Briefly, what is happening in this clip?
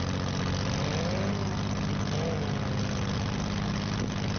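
2005 Chrysler Town and Country minivan's V6 engine running and revving, heard from inside the stripped cabin, its pitch rising and falling as the van drives.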